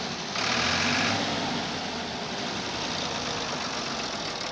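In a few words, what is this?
tractor engine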